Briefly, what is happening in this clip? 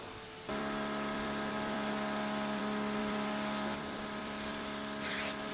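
Electric pressure washer motor running in stretches, starting and stopping several times: each start is a whine rising quickly to a steady pitch, and it cuts out abruptly when the trigger is released. Water spray hisses against the car's bodywork.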